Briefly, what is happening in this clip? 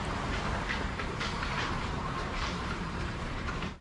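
Downtown street traffic noise.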